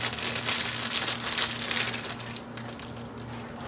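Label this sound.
plastic bag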